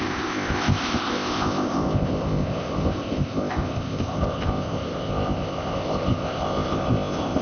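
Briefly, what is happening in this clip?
Red-and-white GTL8 articulated tram running past on wet track.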